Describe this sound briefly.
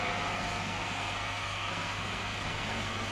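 Electric hoist motor of a rope-suspended working platform running with a steady low electric hum.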